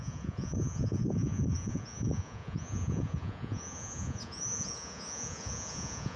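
Small bird chirping: short, high, arched notes repeated about two to three times a second. Low gusts of wind buffet the microphone underneath.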